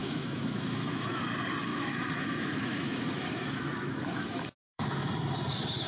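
Steady low outdoor rumble, like a distant engine, with a few faint chirps. The sound cuts out for a moment about four and a half seconds in.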